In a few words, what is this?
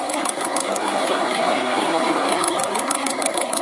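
milling machine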